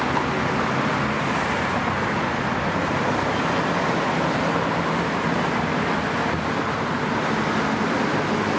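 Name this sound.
road traffic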